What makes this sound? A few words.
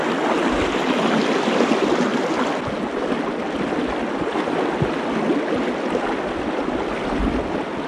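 stream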